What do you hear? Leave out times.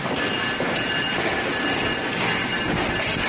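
Footsteps of a crowd of commuters walking through a concrete pedestrian tunnel at a train station, with voices talking in the background and a faint steady high hum. Now and then there is a sharp knock.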